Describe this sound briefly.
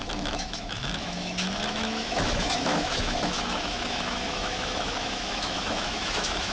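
Rally-prepared Jeep Grand Cherokee's engine heard from inside the cabin, revving hard and falling back again and again as it is driven flat out over a rough dirt track. Frequent sharp knocks and rattles from the body and suspension hitting bumps.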